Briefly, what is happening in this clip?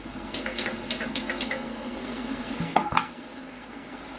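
Metal utensil clinking and knocking against a pan of frying vegetables as they are stirred.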